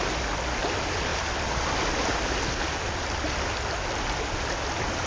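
Steady rush of river water flowing over a rocky bed.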